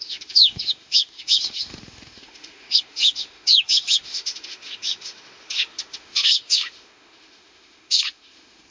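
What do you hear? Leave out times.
Eurasian tree sparrows chirping again and again, with wing flaps as they land and jostle on a hand full of seed.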